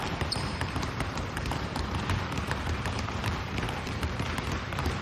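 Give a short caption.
Several basketballs being dribbled at once on a hardwood gym floor: a dense, uneven patter of many overlapping bounces.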